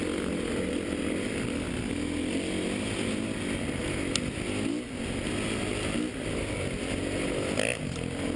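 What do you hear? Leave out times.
An enduro dirt bike's engine running on-board under load, its revs rising and falling with the throttle over rough ground, with occasional knocks and rattles from the bike.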